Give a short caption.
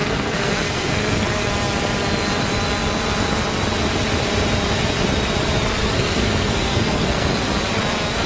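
3DR Solo quadcopter's electric motors and propellers whirring steadily, their pitch sliding up and down as the throttle changes, with a thin high whine held throughout.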